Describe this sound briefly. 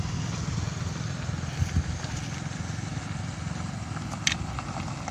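A steady low outdoor rumble with a few scattered sharp clicks.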